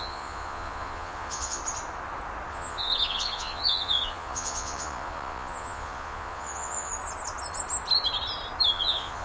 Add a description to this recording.
Sounds of birdsong recorded from the bridge over the river Rother in Chesterfield at Tapton Mill